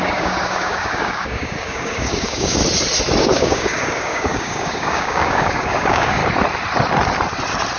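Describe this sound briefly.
Heavy lorries driving past one after another, with diesel engines running and tyre noise swelling and falling as each one passes. Wind buffets the microphone.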